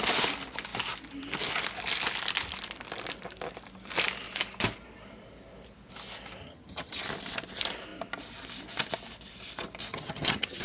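Plastic mailer and bubble-wrap packaging crinkling and rustling as the contents are pulled out by hand and set down, in irregular bursts with a quieter pause about halfway through.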